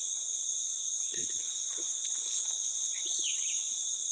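Steady chorus of insects, crickets among them, a continuous faint high-pitched trill that does not change.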